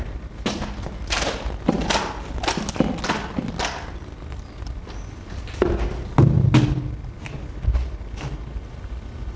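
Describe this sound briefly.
Footsteps on loose wooden pallets laid over rubble: a run of separate knocks and thuds.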